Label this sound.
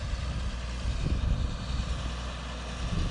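tractor engine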